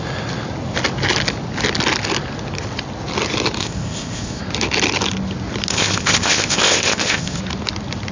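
Footsteps rustling and crunching through fallen autumn leaves, in irregular bursts that grow loudest and busiest in the second half, with a faint steady low hum underneath.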